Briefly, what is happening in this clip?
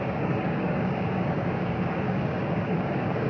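Steady rushing noise inside an enclosed Ferris wheel gondola as the wheel turns slowly, even and unchanging throughout.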